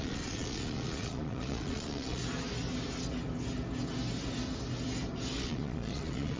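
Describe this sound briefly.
Water running from a handheld trigger sprayer, spraying and splashing onto a wet dog's long coat in a stainless steel grooming tub as it is rinsed down. A steady low hum runs underneath.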